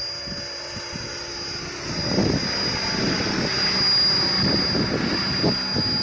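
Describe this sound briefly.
Mikado Logo 600 electric RC helicopter in flight: a steady high-pitched whine over rotor noise that swells and fades several times as it passes close and moves away.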